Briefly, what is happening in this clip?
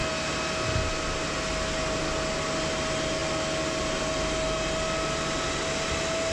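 Case IH 150 tractor running steadily while pulling a maize seed drill: a low engine hum with a steady high whine over it.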